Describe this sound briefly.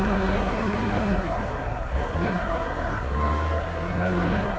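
Hero XPulse motorcycle's single-cylinder engine running at steady revs under throttle on off-road ground.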